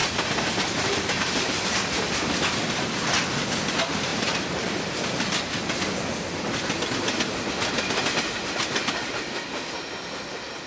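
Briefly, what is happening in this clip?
A freight train's cars rolling past, their wheels clicking over rail joints over a steady rumble.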